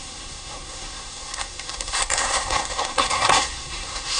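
Small metal toggle switches being handled: a cluster of light clicks and rattles from about one and a half seconds in, with one sharp, louder click about three seconds in.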